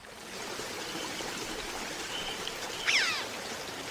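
Steady rushing noise of running water, fading in over the first second. About three seconds in comes a short, falling, whistle-like call.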